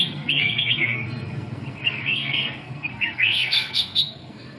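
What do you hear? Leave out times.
Caged red-whiskered bulbuls (chào mào) chirping and singing in short, repeated bursts of high notes.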